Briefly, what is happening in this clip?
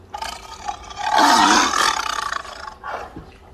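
A domestic cat growling in a string of short, rough calls, a couple of them rising in pitch: an annoyed warning while it is being brushed.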